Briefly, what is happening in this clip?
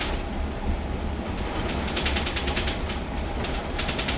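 Cabin of a Gillig Advantage low-floor transit bus under way: a steady low rumble of engine and road, with bursts of rattling and clatter from the body.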